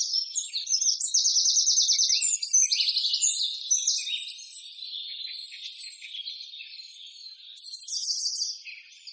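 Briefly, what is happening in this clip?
High-pitched animal chirping and rapid trills throughout, swelling and fading in waves, with no low sounds under it.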